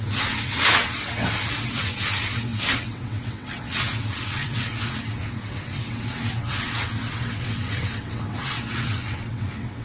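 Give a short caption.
Plastic bag and wrapping paper rustling and crinkling in irregular handfuls as a present is unwrapped.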